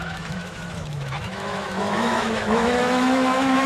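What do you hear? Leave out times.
Ford Fiesta rally car's engine driven hard on a tarmac stage: the revs climb in long rising sweeps, drop suddenly at each gear change, and fall and rise again under braking into corners, with some tyre noise.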